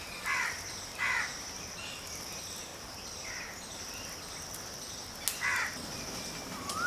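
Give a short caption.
Birds calling over a steady high insect drone.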